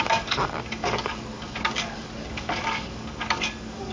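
Baby cradle swing's mechanism ticking as it swings, a pair of sharp clicks about every second, over a faint steady hum.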